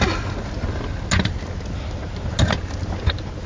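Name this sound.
tool strikes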